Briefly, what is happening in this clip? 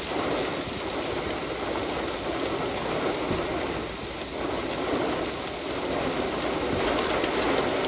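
Heavy thunderstorm rain pouring steadily, a dense patter with many sharp drop hits.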